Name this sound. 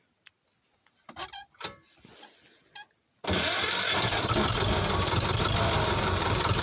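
tractor engine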